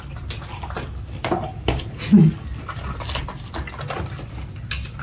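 Small crinkles and clicks of fingers working at the peel-off lid of a small plastic buffalo-sauce cup. About two seconds in there is a brief, low, falling voice-like sound.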